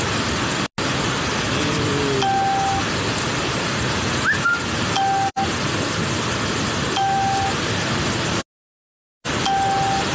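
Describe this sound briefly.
Steady, loud roar of muddy floodwater rushing down a rocky stream bed and waterfall in spate.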